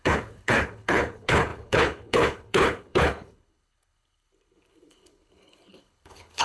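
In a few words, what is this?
mortise chisel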